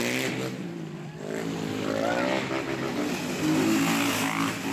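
Motorbike engines revving, their pitch rising and falling several times, with more than one engine running at once.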